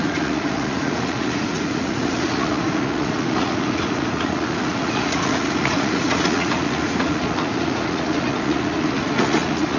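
Hyundai 220 hydraulic excavator's diesel engine running steadily, with scattered faint clicks.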